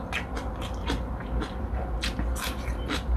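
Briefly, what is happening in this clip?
Close-miked eating of ramen: chewing with many small wet mouth clicks.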